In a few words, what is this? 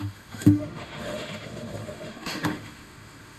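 toilet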